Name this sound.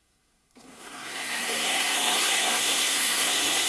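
blender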